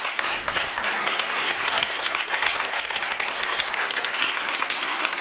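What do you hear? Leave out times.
An audience applauding steadily.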